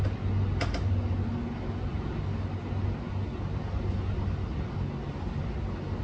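A steady low mechanical hum, with a single sharp click about a second in.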